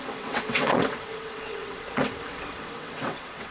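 Several sharp knocks and clicks: a cluster about half a second in is the loudest, then single ones at roughly one-second intervals after it.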